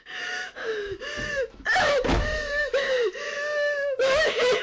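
A person's high-pitched wailing voice doing a comic old-hag ghost cry: long wavering notes that bend downward at their ends, broken by short gasping gaps, and breaking into a fast warble near the end.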